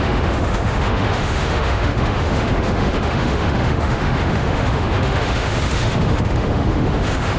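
Heavy wind noise buffeting the microphone on a motorcycle at highway speed: a loud, steady, deep rumble and rush with no let-up.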